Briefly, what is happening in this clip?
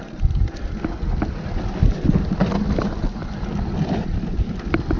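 Mountain bike riding down a dirt trail: tyres rumbling over the ground, with scattered clicks and knocks from the bike over bumps, and wind noise on the microphone.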